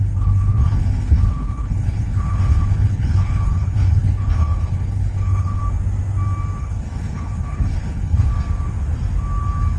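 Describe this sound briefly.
A freight train rumbles steadily past.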